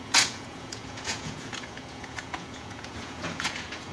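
Thin plastic membrane keypad and its adhesive backing crackling as they are handled and peeled apart by hand: one sharp crackle about half a second in, then fainter crackles and clicks.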